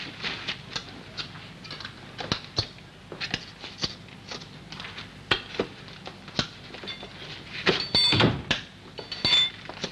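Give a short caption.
Irregular clinks, taps and knocks of metal and crockery being handled, a few with a brief ringing tone.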